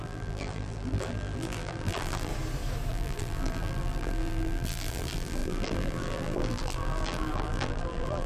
hagen, die unterste Trittstufe - trittstufe 1
warning of dangerous stair conditions when leaving the train
Hauptbahnhof, Deutschland